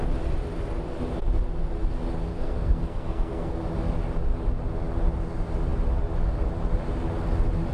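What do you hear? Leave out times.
Turboprop aircraft's propellers and engine running, a steady droning hum of several tones over a low rumble that grows slowly louder.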